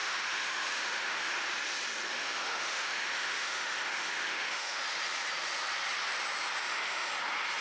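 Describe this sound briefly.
Temco Super Pinto jet trainer's turbojet running steadily at taxi power.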